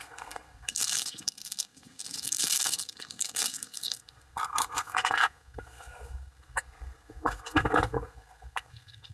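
Hands working at a bare manual gear-lever shaft with the shift knob off: rustling and scraping in bursts, then several sharp clicks and a loud knock about eight seconds in.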